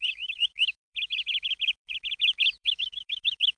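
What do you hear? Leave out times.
Small birds chirping.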